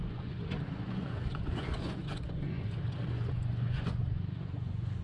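Outrigger fishing boat's engine running steadily with a low hum, with a few faint knocks from the fish in the hold being handled.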